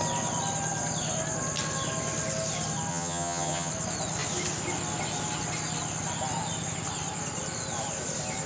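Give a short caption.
Birds chirping in many short, falling chirps over a steady high-pitched insect drone, with a low pulsing hum underneath.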